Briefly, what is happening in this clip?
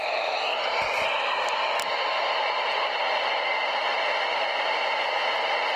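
Steady loud static hiss from a CB radio's speaker on channel 25 (27.245 MHz) while the 11-metre band is open, with no station talking. The hiss is thin and narrow-band.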